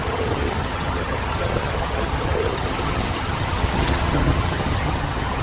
This recording was made in our apple tree. After a long period of ill-health, I am feeling much better, and am able to do lots more in the garden. This has led to enthusiastic planning and creativity out there, including the acquisition of three lovely chickens who now live where the ducks (may they rest in peace) formerly resided. The chickens are beauties, and the abundance of food for them has attracted many wild avian buddies to the garden too, for whom I have been creating little seed bars out of suet, nuts, mealworms and other treats. Tits - in particular little Blue-tits - and the Robins and Wrens all totally love the suet treats and so yesterday I strapped my EDIROL R09 into the branches of the tree to record their little flittings and chirps. I'm sure one of the sounds is of a Blue-tit but if any of you know differently, please help me to better understand the tiny comrades who share our garden with us.
Reading, UK, 11 June 2019